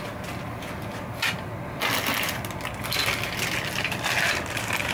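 A sharp click about a second in, then plastic parts packaging rustling and crinkling in the hands in several short bursts.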